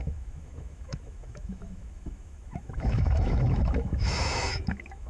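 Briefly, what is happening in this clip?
A diver breathing through a scuba regulator underwater.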